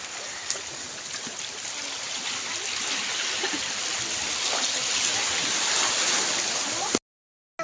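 Small sea waves washing in and draining among shoreline rocks, a steady rushing hiss that slowly grows louder. It drops out for a moment near the end.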